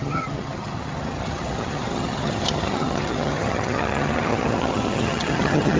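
Wind blowing on the camera microphone: a steady rushing noise, with a stronger low buffeting gust about five and a half seconds in.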